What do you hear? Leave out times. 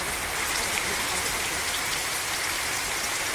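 Steady rain ambience: an even hiss with faint, scattered drop ticks.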